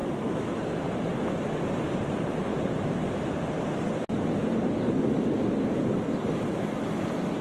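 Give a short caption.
Sea surf rushing against a rocky shore, a steady roar of water with wind on the microphone.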